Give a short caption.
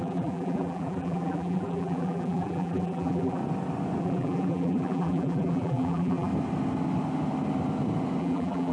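Diesel engine of a small red grab-dredger workboat running steadily, a constant low hum.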